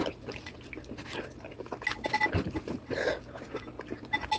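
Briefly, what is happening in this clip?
Crunchy cereal being chewed close to the microphone, in irregular crackly mouthfuls. Now and then a plastic spoon clicks against the ceramic bowl.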